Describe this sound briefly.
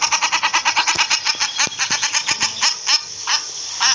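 Common shelduck calling.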